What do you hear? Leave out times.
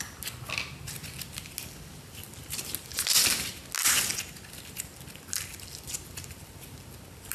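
Hand-handling sounds of small plastic toys and slime: scattered short clicks, crinkles and soft squishes, with quiet gaps between.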